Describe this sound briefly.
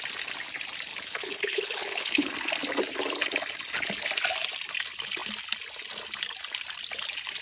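Mountain spring water trickling and pouring steadily, filling a bottle with drinking water.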